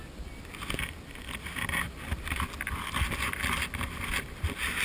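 Deep powder snow hissing and spraying in repeated surges as a rider turns downhill, picked up by a helmet-mounted camera with low rumble beneath.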